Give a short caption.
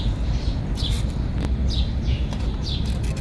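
A small bird chirping over and over.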